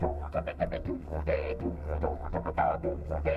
Nazarè, didjeridoo over the ocean
a young woman plays didjeridoo, looking at the ocean